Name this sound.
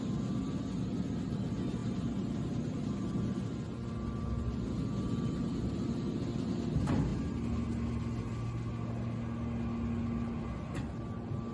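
hydraulic baler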